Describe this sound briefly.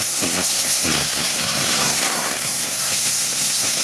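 Weco 'Dicker Brummer' ground spinner firework burning: a loud, steady hiss of spraying sparks with a low buzzing hum underneath.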